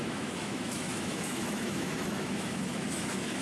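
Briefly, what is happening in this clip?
ÖBB class 1144 electric locomotive approaching with a freight train.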